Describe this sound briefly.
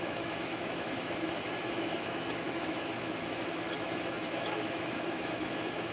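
FDM 3D printer printing: a steady whir from its print-head cooling fans and stepper motors, with a few faint high ticks.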